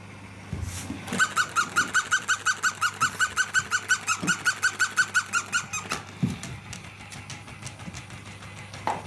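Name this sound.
toy dog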